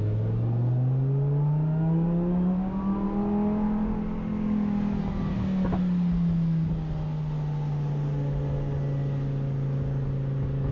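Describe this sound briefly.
Car engine pulling through the gears.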